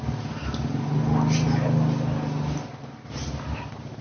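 Metal spoon scraping the soft flesh of a ripe papaya in a few short strokes, under a man's steady humming that dies away near the end.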